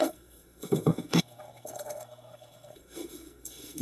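Wooden 2x4 boards handled on a plywood workbench: a few knocks about a second in, the sharpest a single clack as a board is set down, then softer scraping as the boards are slid into place to form a frame.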